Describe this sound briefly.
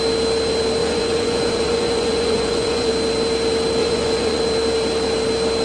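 Vacuum cleaner running steadily: a constant rush of air at an even level, with a steady hum and a fainter high whistle over it.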